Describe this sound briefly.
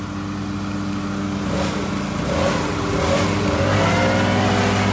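Stand-on zero-turn mower's engine running steadily while mowing grass.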